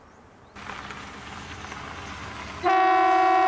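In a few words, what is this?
siren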